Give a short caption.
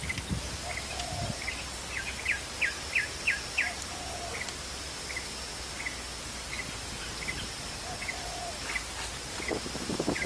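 Birds calling outdoors.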